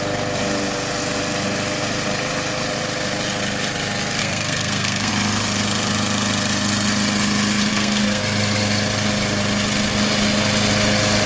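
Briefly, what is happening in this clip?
A home-built radio-controlled robot's motor running steadily as a droning hum.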